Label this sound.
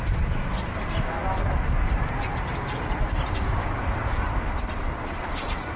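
kingfisher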